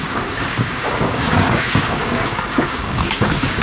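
Shuffling footsteps, clothing rustle and small knocks as a group of people moves through a small room.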